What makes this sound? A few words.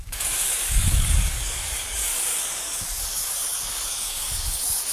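pressure washer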